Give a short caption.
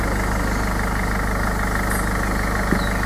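Birds chirping faintly over a low hum.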